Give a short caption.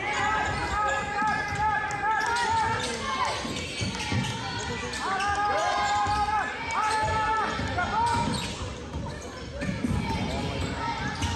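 Basketball game on a hardwood gym court: the ball is dribbled in repeated bounces, shoes squeak in short bursts and voices call out across the echoing gym.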